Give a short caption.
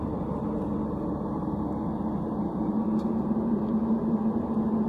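Tracked combine harvester's diesel engine running steadily.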